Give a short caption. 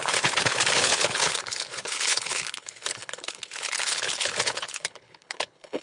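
A kraft paper bag and a clear plastic bag crinkling and rustling as hands open and handle them. The crinkling comes in bouts.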